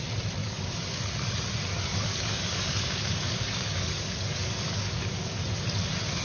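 Flour-coated chicken pieces deep-frying in a wide pan of hot oil: a steady, dense sizzle.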